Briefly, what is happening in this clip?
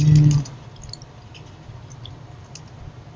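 Computer keyboard keys clicking now and then as a text file is scrolled through.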